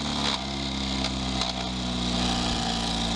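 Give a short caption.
Yamaha YZ450F single-cylinder four-stroke dirt bike engine running under load, revving up and falling back through several gear changes.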